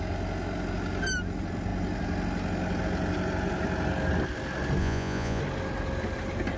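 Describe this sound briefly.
Mahindra 6075 tractor's diesel engine working under load as it pulls a disc harrow, growing steadily louder as it comes near.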